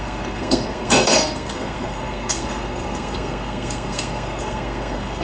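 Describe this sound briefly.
Eating utensils clinking against dishes a few times.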